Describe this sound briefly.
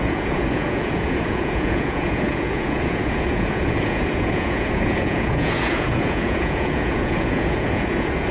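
Super-heavy radio-controlled concrete floor grinder running steadily, a continuous grinding rumble with a thin high whine on top, as it strips a thick resin coating from the concrete.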